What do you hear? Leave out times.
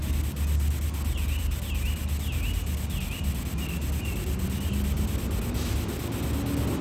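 Outdoor ambience.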